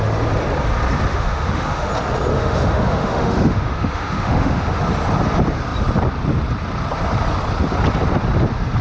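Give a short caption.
Heavy diesel wrecker truck running, its engine mixed with gusty wind rumbling across the microphone.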